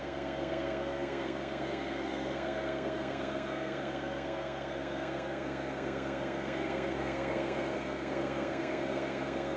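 John Deere 2025R compact tractor's diesel engine running at a steady speed, with no change in pitch.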